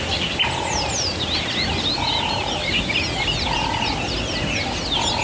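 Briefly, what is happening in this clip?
Birds chirping, with short high calls throughout.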